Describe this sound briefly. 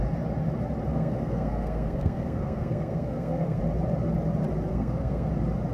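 Steady low outdoor rumble with a faint, even hum running through it.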